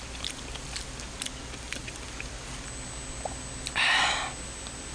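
Eating sounds: faint clicks of a spoon against a bowl and small mouth noises. About four seconds in comes a half-second breathy rush of air at the mouth as a hot spoonful of rice and stew goes in.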